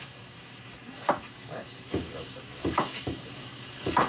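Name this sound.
knife chopping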